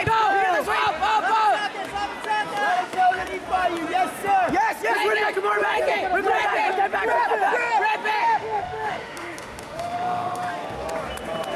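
A crowd of spectators and coaches shouting over one another in a large gym hall, easing off about eight and a half seconds in. A thin, steady high tone starts near the end.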